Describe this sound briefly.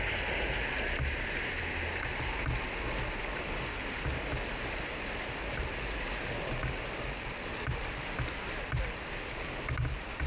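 Outdoor background noise picked up by a handheld camera while walking: a low rumble with scattered light clicks.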